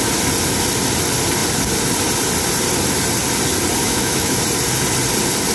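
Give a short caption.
Waterfall: water pouring onto rocks with a steady, unbroken rushing noise.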